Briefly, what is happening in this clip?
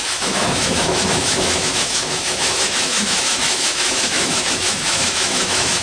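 Sand being sifted in a hanging sieve shaken back and forth.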